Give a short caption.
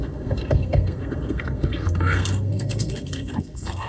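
A person chewing and biting roasted chicken thigh close to the microphone: wet mouth clicks and small crackles.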